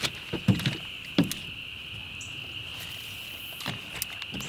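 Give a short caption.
A steady high insect drone.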